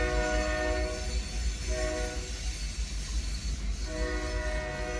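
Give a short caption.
Union Pacific freight diesel locomotive's air horn blowing at a grade crossing.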